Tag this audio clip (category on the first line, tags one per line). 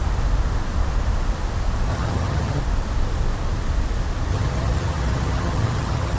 Soundscapes > Nature
natural-soundscape
raspberry-pi
phenological-recording
field-recording
meadow
soundscape
alice-holt-forest
nature